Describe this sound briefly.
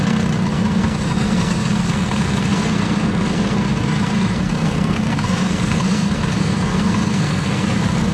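Racing kart engine idling steadily, heard up close from a camera mounted on the kart.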